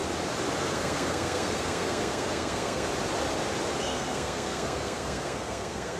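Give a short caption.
Steady rushing outdoor background noise, even in level throughout.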